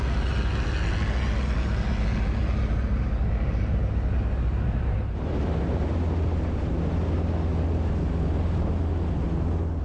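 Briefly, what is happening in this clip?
A ferry boat's engine running with a steady low drone, mixed with rushing water and wind on the microphone.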